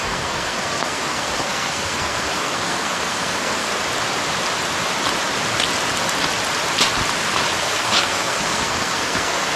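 Steady rush of a mountain stream, with a few footsteps on gravel in the second half.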